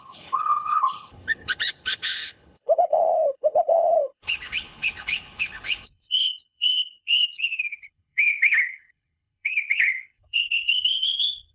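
A string of cuckoo calls cut one after another: two-note whistled calls and a pair of lower hoots, a burst of dense chirping, then a plaintive cuckoo's clear whistles falling in pitch followed by two runs that rise in pitch. Near the end a greater coucal starts a deep, evenly repeated hooting.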